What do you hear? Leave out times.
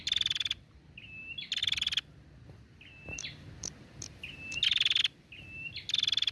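Female prenjak calling over and over.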